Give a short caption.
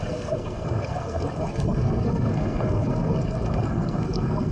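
Underwater scuba-diving sound.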